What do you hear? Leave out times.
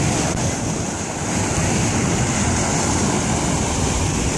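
Gentle surf washing on the beach, swelling and easing a few times, with wind buffeting the microphone.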